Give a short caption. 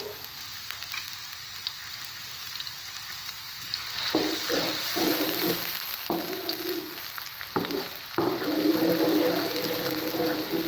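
Finely chopped onions sizzling in hot oil in a pan.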